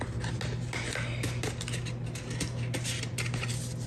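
Hands handling small items and wrapping: light, irregular clicks and taps, several a second, over a faint steady hum.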